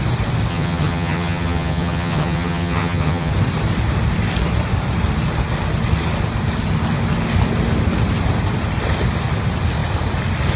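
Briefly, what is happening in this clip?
Fountain water jet falling back into its pool, a steady rushing splash, with a low rumble underneath.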